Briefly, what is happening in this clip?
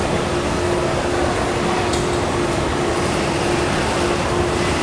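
Steady rumbling background noise with a constant low hum under it, unchanging throughout.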